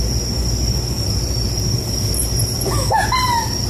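Crickets trilling steadily at one high pitch over a low outdoor hum, with a short burst of a person's voice about three seconds in.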